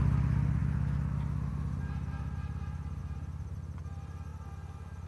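A motor vehicle on the nearby road running past and fading steadily as it moves away, with a sharp click just after the start.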